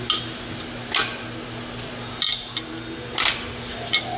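Small, sharp metal clicks, about five spread irregularly, as valve keepers and spring retainers are lifted off a BMW M10 cylinder head by hand. A low, steady hum runs underneath.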